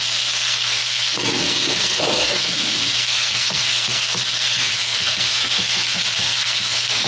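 Diced onion and bell pepper frying with a steady sizzle in a hot skillet, stirred with a wooden spatula that scrapes and taps the pan in quick irregular strokes from about a second in. A low steady hum runs underneath.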